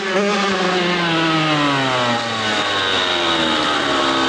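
Small Kawasaki dirt bike engine: a quick throttle blip at the start, then the engine note falls over about two seconds and settles into steady running at lower revs.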